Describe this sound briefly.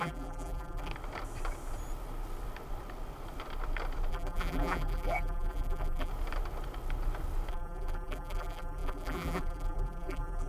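Car cabin noise while driving: a steady low rumble with scattered knocks and rattles.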